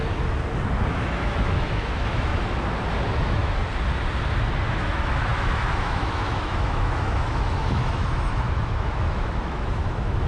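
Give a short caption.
Road traffic heard from a moving bicycle: cars passing on the wet road, their tyre noise swelling and fading several times, over a steady low rumble of wind on the microphone.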